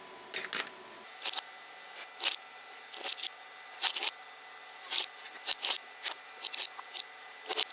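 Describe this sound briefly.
Small metal machine parts being handled and set down on a table.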